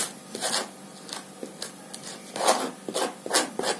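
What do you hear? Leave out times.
Table knife scraping and tapping across crisp wafer cake layers, a run of short rasping scrapes and clicks.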